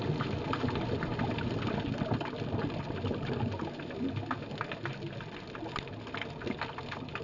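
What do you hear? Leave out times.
Underwater, a scuba diver's exhaled bubbles rumble out of the regulator in four long spells, breath after breath. A steady crackle of scattered clicks runs under them.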